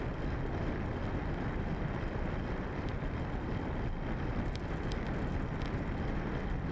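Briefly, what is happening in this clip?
Steady wind rush on the microphone of a camera riding on a moving road bike, mixed with the bike's tyres rolling on tarmac.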